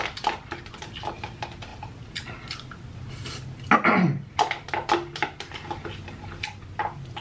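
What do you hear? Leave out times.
Close-miked eating of ghost pepper instant noodles: chewing and slurping, with many small clicks and taps of wooden chopsticks against a paper noodle cup.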